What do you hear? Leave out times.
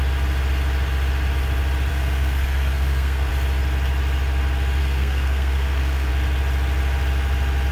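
An engine idling steadily: a constant low drone with a few steady tones above it, holding one speed throughout.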